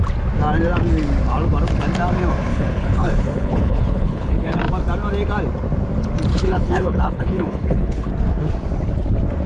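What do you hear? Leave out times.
Wind buffeting the microphone in a steady low rumble, over choppy sea water washing around a small open boat.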